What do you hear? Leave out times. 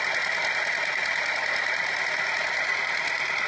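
Kubota RT120 single-cylinder diesel engine on a two-wheel walking tractor running steadily under load as its cage wheels pull through deep paddy mud: a fast, even chugging.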